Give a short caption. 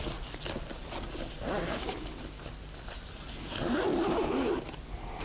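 A backpack being closed: its zipper drawn in short, faint stretches, with rustling of the bag's fabric and straps being handled.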